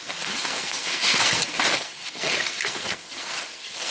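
Rustling and crinkling of a padded jacket being pulled off, in irregular bursts, the loudest about one and a half and three seconds in.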